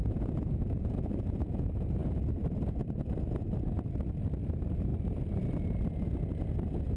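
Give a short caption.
Indian V-twin cruiser motorcycle running steadily at road speed, a low engine rumble mixed with wind rushing over the microphone.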